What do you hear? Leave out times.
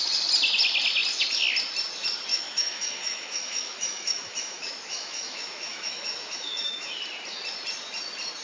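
Woodpecker nestlings begging from inside the nest hole.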